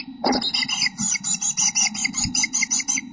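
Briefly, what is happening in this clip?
Black-capped chickadee nestlings calling inside the nest box.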